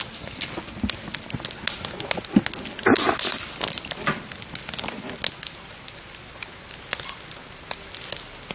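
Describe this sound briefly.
Wood campfire crackling, with irregular sharp pops from the burning logs.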